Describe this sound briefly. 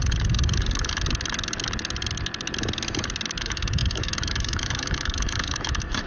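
Spinning fishing reel being cranked to bring in a hooked rockfish.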